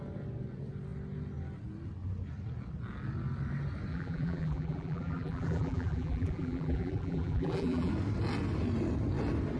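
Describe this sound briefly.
Off-road race truck engines running and revving hard as the trucks pass on the dirt course, their pitch rising and falling.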